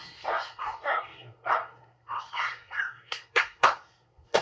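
A man coughing and gagging in short, harsh bursts, about two a second, as dry ground cinnamon catches in his throat. Near the end come four sharp, short cracks.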